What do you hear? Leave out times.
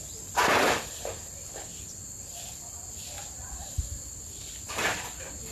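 Steady high-pitched insect chorus.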